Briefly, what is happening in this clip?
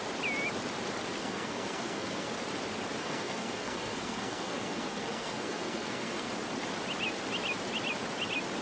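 Steady rushing of a mountain river cascade.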